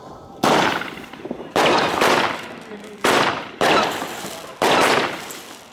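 Weco Tiger & Dragon XXL consumer fireworks fan-cake battery firing its shots, a relabelled Weco Gotcha with 21 shots. The first loud bang comes about half a second in, then about six sharp bangs in all, roughly one or two a second, each trailing off.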